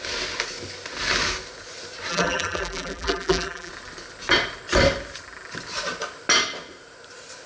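A heavy enamelled cast-iron casserole and wooden boards being moved about on a wooden worktop: scraping and sliding, then three sharp knocks as the pot and boards are set down.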